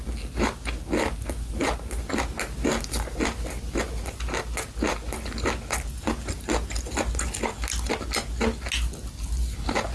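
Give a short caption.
Close-miked crunchy chewing of keto gimbap rolled without rice: seaweed wrapped around carrot, raw cucumber and pickled radish.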